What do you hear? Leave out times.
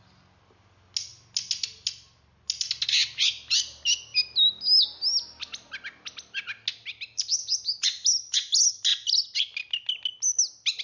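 Long-tailed shrike (cendet) singing loudly.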